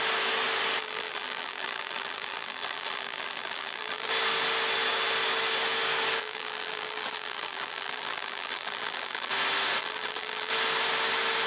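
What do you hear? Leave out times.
CNC router spindle cutting into a board, with dust extraction running through the hose at the bit: a steady whirring hum.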